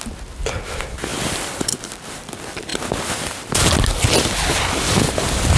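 Rustling of a padded jacket and pulk harness straps as the harness is pulled on and adjusted, with a few small clicks. Louder and busier from about four seconds in.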